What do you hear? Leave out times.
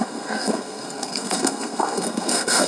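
Cardboard box being opened by hand: scraping and rustling of the card with several sharp clicks.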